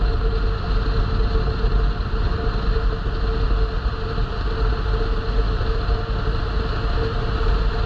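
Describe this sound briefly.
Steady engine and road noise of a vehicle driving: a constant hum over a low rumble, unchanging throughout.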